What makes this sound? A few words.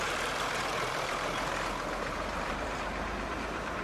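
tractor engine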